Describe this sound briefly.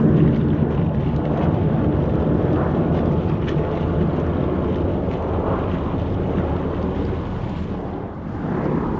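Radio-controlled model motor cruiser running at speed across a pond, with wind buffeting the microphone.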